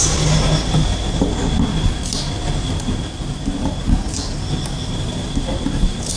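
Fingers peeling small cut-out squares of sticker paper off their backing sheet: soft papery peeling with a handful of light, sharp clicks and ticks.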